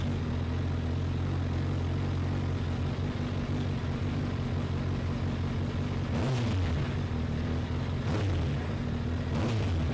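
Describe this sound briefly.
2014 Honda CBR1000RR's inline-four engine running through a TSR slip-on muffler, idling with several quick throttle blips.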